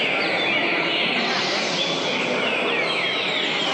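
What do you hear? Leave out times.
Many caged trinca-ferros (green-winged saltators) singing at once: a dense chorus of overlapping whistled notes, most sliding downward in pitch, over a steady background din.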